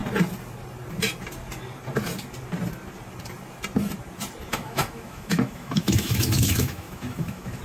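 Light clicks and knocks of kitchen utensils handled on a plastic cutting board, spaced about a second apart, with a denser clatter and rustle around five and a half to six and a half seconds in.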